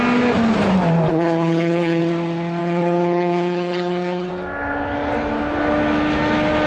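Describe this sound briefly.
Rally cars driven flat out, their engines revving hard. The engine note climbs and drops repeatedly with gear changes, and in places holds steady at high revs.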